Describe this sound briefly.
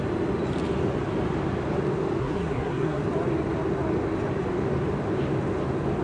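Steady drone of a coastal passenger ship's machinery heard on deck, an even low hum with no change in level.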